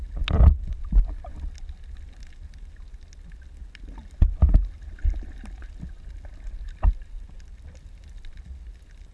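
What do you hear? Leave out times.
Muffled underwater ambience picked up by a submerged camera.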